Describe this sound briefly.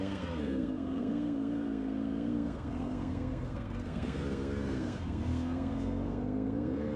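Enduro motorcycle engine revving up and dropping back over and over.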